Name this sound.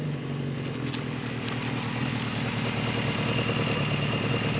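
motorcycle engine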